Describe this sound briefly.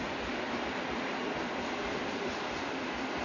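PKP InterCity passenger coaches rolling past along a platform: a steady rumble of steel wheels on rail, broken by a run of irregular wheel clicks.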